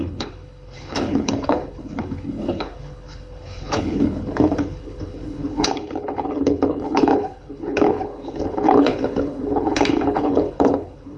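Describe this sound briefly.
Homemade cardboard pinball machine in play. A small ball rolls and rumbles across the cardboard playfield, among frequent sharp clacks and knocks from the flippers and from the ball striking the cardboard walls.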